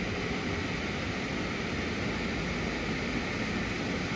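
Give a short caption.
Drying blowers of a 2005 Istobal M12+ rollover car wash, blowing through its fixed roof drying nozzle.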